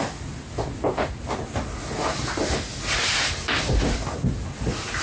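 Handling noises from an inflated vinyl toy jet ski: scattered soft knocks and rubbing of the PVC as it is moved and pressed, with a brief swish about three seconds in and the loudest low thumps a bit under four seconds in and just before the end.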